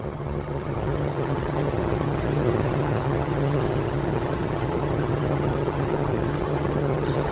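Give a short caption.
Steady low mechanical drone with a constant hum.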